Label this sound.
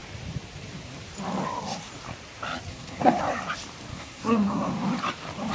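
dog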